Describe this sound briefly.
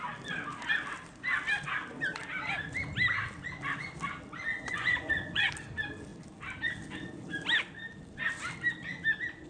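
Andalusian podencos giving tongue: a fast, almost unbroken run of short, high yelps from hunting hounds working a rabbit's scent in the scrub.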